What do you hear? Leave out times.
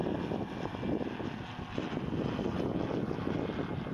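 Engine drone, a stack of steady tones that slowly falls in pitch and grows louder.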